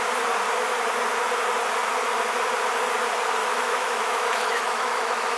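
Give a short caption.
A swarm of honeybees buzzing: a dense, steady hum of many bees flying around the cluster, the sound of a colony swarming out of its crowded hive with a new queen.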